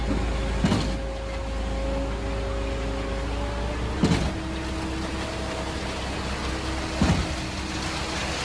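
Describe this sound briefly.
Truck-mounted concrete pump and diesel engines running steadily while concrete is pumped.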